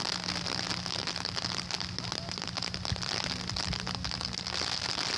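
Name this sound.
rain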